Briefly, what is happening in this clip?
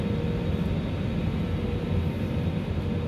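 Cabin noise inside an Airbus A320neo on descent, heard from a seat over the wing: the steady sound of its Pratt & Whitney PW1100G geared turbofan engines and the rushing airflow, with a constant mid-pitched hum running through it.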